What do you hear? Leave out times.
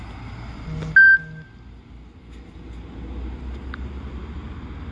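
Steady low rumble of a running vehicle engine.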